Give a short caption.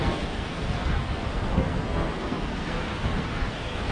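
Sea surf washing in, with wind buffeting the microphone.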